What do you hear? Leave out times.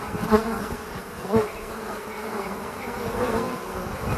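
Honeybees coming and going at the hive entrance: a steady, wavering buzz of many wings.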